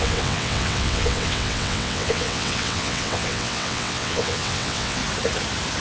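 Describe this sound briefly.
Steady outdoor hiss, like rain or wind noise on a phone microphone.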